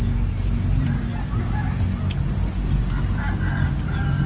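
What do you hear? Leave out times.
Chickens clucking.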